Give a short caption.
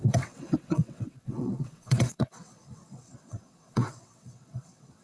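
Clicking at a computer: roughly ten sharp clicks at irregular intervals, some in quick pairs, with quiet between them.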